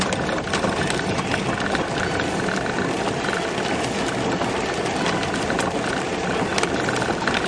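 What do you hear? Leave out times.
Peugeot car driving over a potholed dirt track, heard from inside the cabin: steady engine and road noise with many small knocks and rattles.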